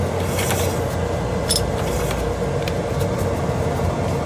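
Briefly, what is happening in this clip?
Small metallic clicks and taps of Allen screws and an Allen key being handled while a scooter's brake caliper is bolted back on, over a steady background hum. Two short low hums.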